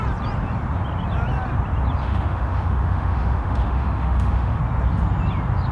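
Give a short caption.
Birds chirping and calling in short, scattered notes over a steady low rumble.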